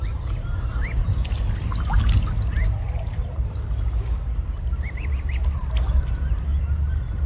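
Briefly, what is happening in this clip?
Mute swan cygnets giving scattered short, high peeps while they dabble and sip at the water's surface, with small splashes and drips, over a steady low rumble.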